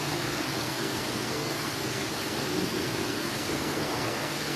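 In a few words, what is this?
running water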